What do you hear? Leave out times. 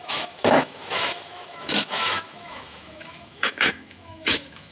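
Metal clutch parts and hand tools clinking and clattering as they are handled on a Hero HF Deluxe motorcycle engine's clutch assembly. There are about five sharp clinks with quieter handling noise between them.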